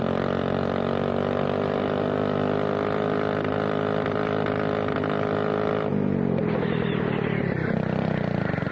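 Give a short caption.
Racing kart's prototype ZR28R engine running at full throttle, its pitch climbing steadily down the straights.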